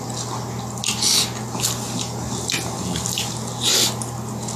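A person eating by hand: chewing, with a few short, wet mouth smacks and a louder hiss about four seconds in, over a steady low hum.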